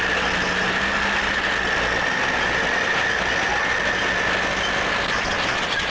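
Heavy truck engine running steadily, with a steady high whine over a low rumble. Several sharp metallic knocks come near the end.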